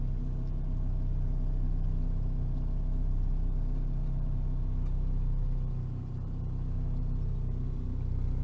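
Boat motor running steadily at trolling speed, a constant low hum heard from on board.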